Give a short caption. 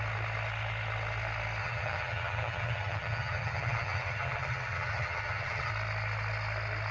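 Diesel tractor engine running steadily under load while pulling disc harrows, a constant low engine note under a broad rushing noise.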